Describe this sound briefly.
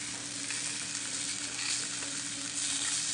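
Hot dogs frying on a Blackstone flat-top griddle.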